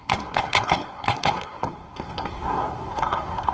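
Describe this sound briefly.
Paintball markers firing sharp pops in quick runs of two to five shots, repeated through the whole stretch, with paintballs smacking against the wooden bunkers.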